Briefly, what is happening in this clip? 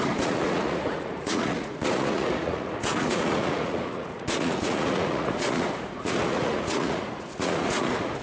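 Three Evolution Fireworks Rainbow Twinkler cakes with 30 mm tubes fired together.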